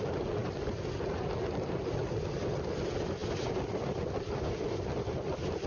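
Gale-force wind buffeting the microphone in a constant low rumble, over the wash of large storm waves breaking on a pebble shore.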